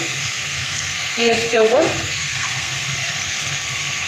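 Chicken liver frying in masala on a flat tawa griddle, a steady sizzle.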